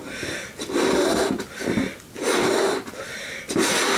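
A person blowing up a rubber balloon by mouth: three strong puffs of breath into it, about one every second and a half, with quieter in-breaths between.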